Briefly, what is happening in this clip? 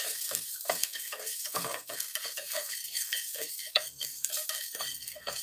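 Whole spices, green chillies and garlic sizzling in oil in a nonstick frying pan.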